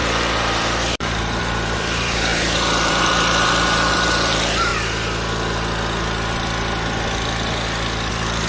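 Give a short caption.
An 18 hp Briggs & Stratton twin-cylinder lawnmower engine drives a jon boat through a 40 hp Mercury outboard lower unit, running steadily under way, with its exhaust led down into the water.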